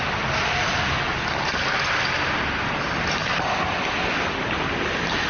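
Ice hockey play in an indoor rink: a steady hiss of skates carving the ice, with a few brief scrapes and knocks from sticks and puck.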